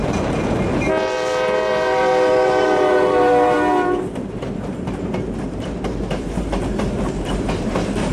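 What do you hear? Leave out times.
Diesel freight locomotive's air horn, several notes sounding together in a chord.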